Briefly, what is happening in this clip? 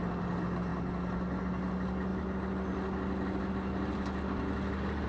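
Caterpillar 988 wheel loader's diesel engine running steadily under load as the loader moves.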